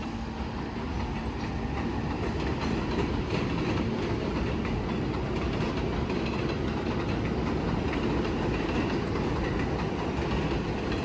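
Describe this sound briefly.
New York City subway train of R46 cars moving slowly on an elevated track.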